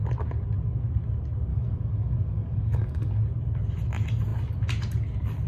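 Picture book being handled and its pages turned: a few soft paper rustles and clicks over a steady low hum.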